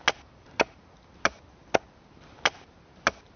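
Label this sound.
axe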